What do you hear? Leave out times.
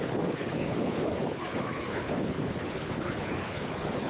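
Surf washing onto a sandy beach, with wind on the microphone and the scattered chatter of people around, a steady noise that swells gently now and then.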